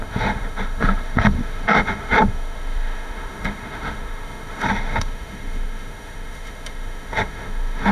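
Irregular knocks, clicks and rubbing as gloved hands handle and lift off a motorcycle's seat, plastic and fabric knocking together; the loudest knock comes about one and a half seconds in.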